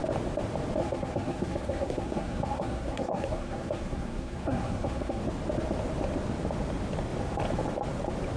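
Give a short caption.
Muffled underwater sound picked up by a submerged camera: water moving around it.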